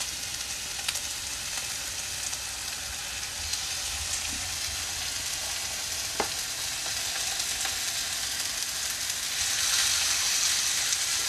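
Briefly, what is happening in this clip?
Raw chicken thighs sizzling in hot olive oil in a cast-iron skillet as they are laid in to sear.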